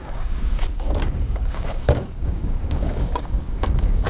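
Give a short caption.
Gutter being handled and pressed against a corrugated sheet-metal shed roof: scattered sharp clicks and knocks, about a dozen, over a steady low rumble. The cordless drill is not running.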